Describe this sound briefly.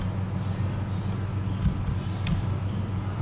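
A few scattered computer mouse clicks.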